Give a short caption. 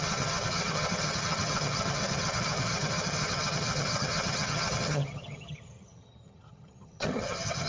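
Briggs and Stratton PowerProtect PP26 standby generator running steadily on its first test run.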